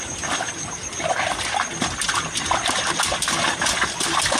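Water hyacinth leaves and stems rustling and crackling as hands push through and part them, a run of irregular short clicks and snaps.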